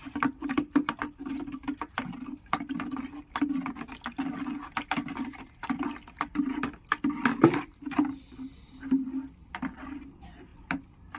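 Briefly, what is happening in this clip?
Water running from a hose into a plastic bucket while a stick stirs the mix, with frequent irregular knocks and sloshing throughout: phenyl concentrate being diluted with water.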